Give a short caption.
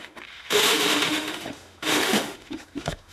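Pigs eating food scraps: a run of chewing and smacking clicks.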